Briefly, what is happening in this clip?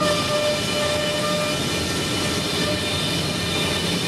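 Sawmill head rig at work, heard from inside the sawyer's booth.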